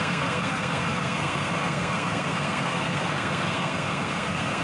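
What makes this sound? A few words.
truck engine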